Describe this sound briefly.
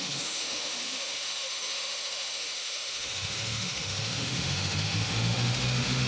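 Farm tractor engine running.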